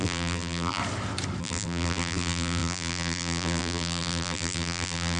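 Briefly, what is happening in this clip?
Steady low engine hum under many scattered crackles and snaps.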